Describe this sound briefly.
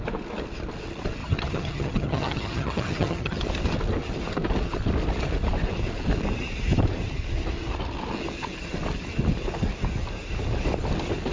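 Enduro mountain bike riding down a rough dirt forest trail, heard from an action camera on the rider: wind rushing over the microphone under the tyre noise, with constant rattles and knocks from the bike over the bumps.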